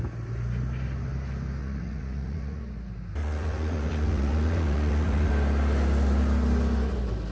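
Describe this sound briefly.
John Deere 310G backhoe loader's four-cylinder diesel engine working under load, its pitch stepping up and down as the throttle changes.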